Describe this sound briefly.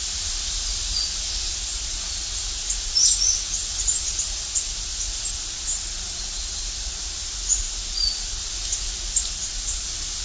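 Woodland ambience: a steady high hiss with many short, high chirps scattered irregularly through it, and a faint low rumble underneath.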